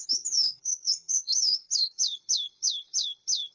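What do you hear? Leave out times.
Kolibri wulung sunbird singing.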